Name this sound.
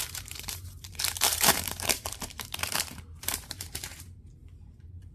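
pack wrapper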